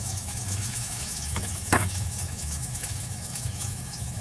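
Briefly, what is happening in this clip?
Chopped meat frying in a hot pan, sizzling steadily, while a utensil stirs it with light clicks and scrapes against the pan.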